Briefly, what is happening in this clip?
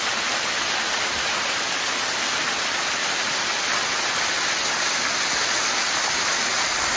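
Juney Whank Falls, a small mountain waterfall, rushing steadily as it spills over rock.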